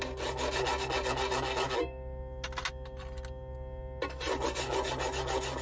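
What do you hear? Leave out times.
Electric clipper-blade demagnetizer humming steadily while steel clipper blades are drawn across its plate.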